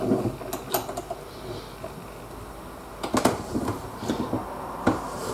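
Scattered light clicks and knocks at irregular intervals as a one-handed quick-release bar clamp is squeezed tight on a workpiece held in a bench vise.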